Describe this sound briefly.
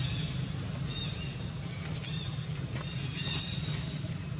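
A steady low drone, like an engine running, throughout, with short high chirps repeating over it.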